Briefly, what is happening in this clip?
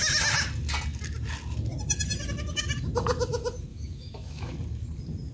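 Goats bleating several times.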